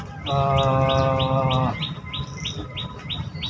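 A bird repeating a short, high, downward-slurred chirp about three times a second. For about the first half, a man's long, flat 'uhh' of hesitation sounds beneath it.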